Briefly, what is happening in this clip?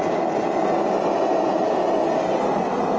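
A forge runs with a steady rushing noise.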